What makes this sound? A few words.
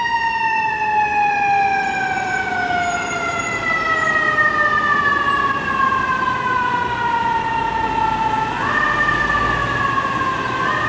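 siren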